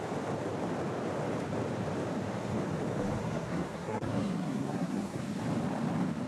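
Ocean surf washing onto a sandy beach, with wind blowing on the microphone: an even, steady rushing noise.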